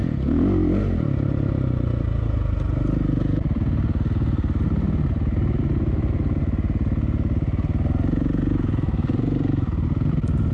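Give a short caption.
KTM EXC enduro dirt bike's single-cylinder four-stroke engine heard from on board, running at low revs with the throttle opening and closing as it picks its way along rough single track. Its pitch keeps rising and falling.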